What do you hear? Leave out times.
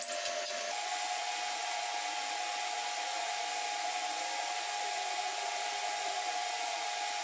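TIG welding arc buzzing steadily while mild steel is fusion welded without filler rod.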